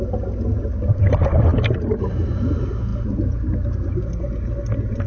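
Scuba regulator exhaust bubbling underwater, heard over a steady low drone, with a louder burst of bubbles about one and a half seconds in.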